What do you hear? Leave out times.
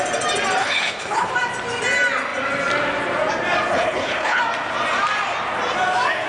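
Spectators' voices in an ice hockey arena, several people calling out and talking over one another, with occasional clacks of sticks and puck on the ice.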